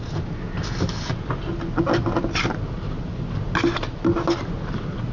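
Scattered light taps and scrapes of a hand handling and sliding thin cardboard code cards across a tabletop, the loudest few clustered about three and a half seconds in.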